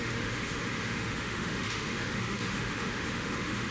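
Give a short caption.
Steady hum and hiss of workshop background noise.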